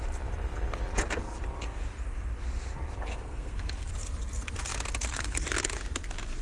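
Person climbing into a BMW i8's driver's seat through its upward-opening door: scattered clicks, knocks and rustling over a steady low rumble.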